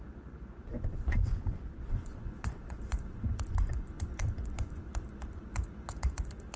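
Laptop keyboard being typed on: irregular keystroke clicks starting about a second in and stopping shortly before the end, with one heavier knock about one and a half seconds in.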